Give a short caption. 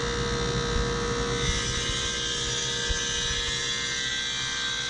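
Table saw running with a steady hum as a plywood panel is pushed through the blade on a sliding table, the cut adding a loud rushing noise.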